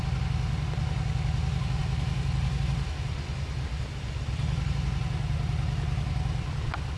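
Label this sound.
motorcycle engine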